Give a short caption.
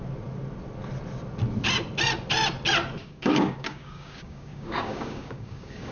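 Plywood drawers being handled and slid on metal ball-bearing drawer slides, with wooden knocks and rubbing.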